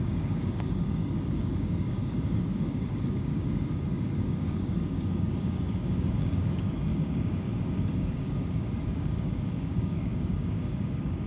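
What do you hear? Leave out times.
Airliner cabin noise on the descent to landing: a steady low rumble of jet engines and airflow heard from a window seat.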